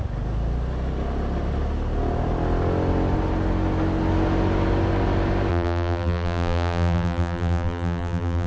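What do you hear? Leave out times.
Motorbike engine running under way.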